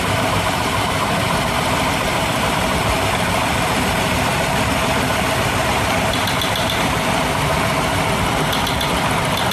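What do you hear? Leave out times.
Homemade magnet engine running, its 12-volt DC electric motor spinning shafts and magnet rotors on pillow-block bearings: a steady mechanical running noise with a faint hum.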